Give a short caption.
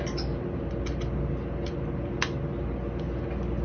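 Scattered small clicks and taps of phones being handled and a USB cable plugged into an iPhone and a PinePhone.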